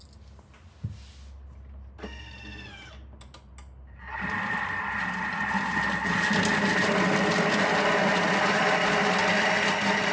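Food processor running a pesto mix of rocket and pine nuts: after a click and a brief whir, the motor starts about four seconds in, runs steadily for about eight seconds, and stops near the end.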